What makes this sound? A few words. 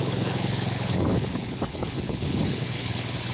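engine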